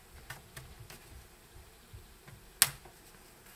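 Thin plastic pry tool working along the seam of a laptop's bottom panel, with handling rumble and a few light clicks, then one sharp, louder click about two and a half seconds in as a panel clip snaps free.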